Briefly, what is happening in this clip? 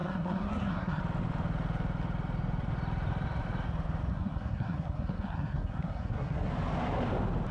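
Vehicle engine running steadily while being driven.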